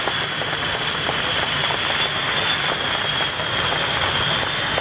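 Jet engines of the Blue Angels' F/A-18 Hornets running on the runway: a steady high-pitched whine over a loud rushing roar.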